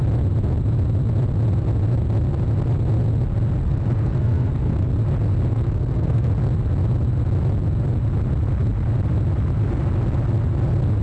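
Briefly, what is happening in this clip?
Rain and wind on an outdoor webcam's microphone, making a loud, steady low rumble with no separate events.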